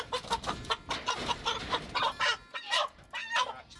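Rainbow Ranger broiler chickens squawking and clucking in a rapid run of short calls as one is grabbed and caught by hand.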